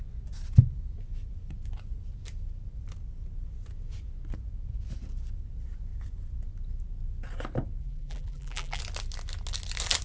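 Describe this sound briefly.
Baseball cards being handled: soft clicks and slides of cards.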